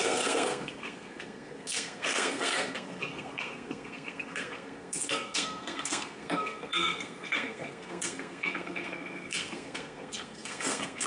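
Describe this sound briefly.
Chopsticks and a soup spoon clicking and scraping against a ceramic ramen bowl, with short ringing clinks.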